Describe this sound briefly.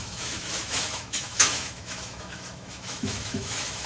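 Spatula knocking and scraping against a nonstick wok while an egg pancake fries, over a faint steady hiss of frying. Three sharp knocks stand out.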